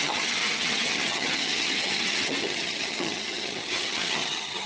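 LMS Stanier 8F steam locomotive No. 8274 hissing steam, escaping low down around its cylinders and wheels. The steady loud hiss slowly fades, with a few light knocks over it.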